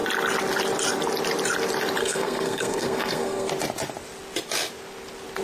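Spoon stirring cheese into cooked egg noodles and peas in a metal pot: wet, sticky squelching with light scraping, then a few sharp knocks around three and a half seconds in. A steady low hum runs underneath.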